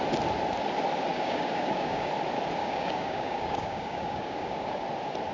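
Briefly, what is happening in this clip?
A shallow stream running over stones and gravel: a steady rush of water.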